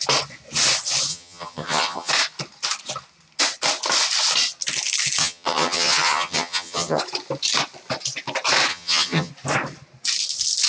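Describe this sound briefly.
A trading-card hobby box and its packs being torn open: plastic wrap and pack wrappers crinkling and ripping in a quick, irregular run of crackles.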